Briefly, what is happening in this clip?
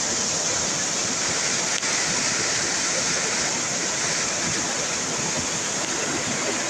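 Swollen, fast-flowing river in flood rushing over stones: a steady, unbroken rush of water.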